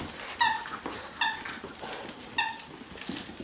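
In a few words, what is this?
squeaky toy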